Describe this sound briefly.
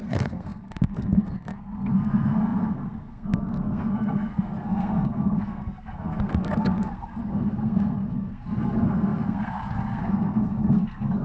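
Muffled underwater rumble from a camera held below the surface while snorkelling.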